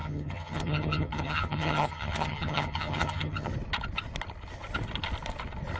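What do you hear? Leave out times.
Mountain bike climbing slowly up a steep dirt-and-gravel track: tyres crunching over loose stones, with irregular clicks and rattles from the bike, over a low rumble of wind on the microphone.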